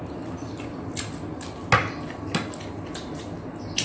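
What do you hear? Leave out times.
Cutlery and plates clinking during a meal: scattered sharp clicks of a fork against plates.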